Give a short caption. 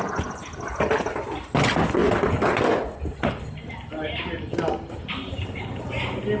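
Skateboards on rough asphalt: wheels rolling and decks clacking against the ground several times.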